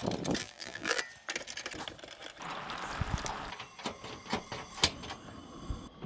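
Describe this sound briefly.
Clatter and knocks of camping gear being handled: a two-burner camp stove's lid swung open and a kettle set on its metal grate.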